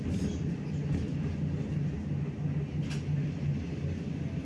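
BKM-60102 tram running along the track: a steady low rumble of motors and wheels on rail, with one sharp click about three seconds in.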